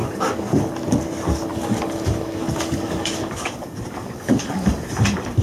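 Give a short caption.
Bernese mountain dog panting.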